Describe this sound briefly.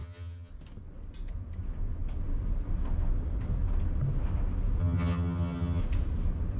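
Four single aimed shots from a Ruger AR-556 MPR rifle in 5.56 NATO, each echoing briefly in an indoor range.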